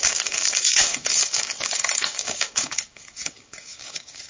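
Foil wrapper of a Pokémon card booster pack crinkling and tearing as it is ripped open, with a sharp crackle about a second in. After about three seconds it drops to faint rustles and ticks of the cards being handled.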